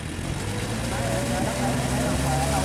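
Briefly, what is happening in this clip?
Yanmar farm tractor's diesel engine running under load as the tractor churns through paddy mud on cage wheels.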